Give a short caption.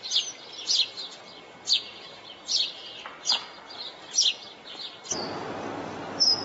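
Birdsong in a garden.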